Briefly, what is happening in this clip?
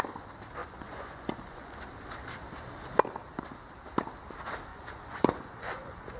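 Tennis rally on a clay court.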